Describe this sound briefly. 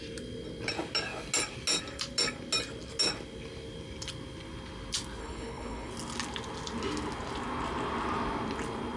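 A metal spoon clinking against a plate.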